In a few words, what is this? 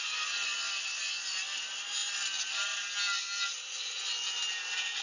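circular saw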